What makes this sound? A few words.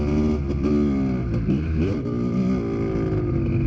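dirt bike engine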